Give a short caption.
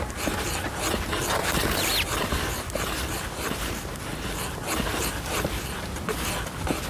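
Footsteps scuffing along a path, irregular light clicks and scrapes over faint outdoor background.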